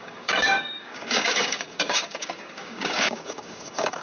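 Scrap metal clanking as someone rummages through a dumpster: one loud clang with a brief ring about half a second in, then a few softer scrapes and rattles.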